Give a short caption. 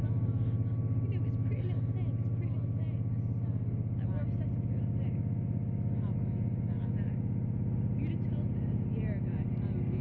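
Train running, heard from inside the carriage.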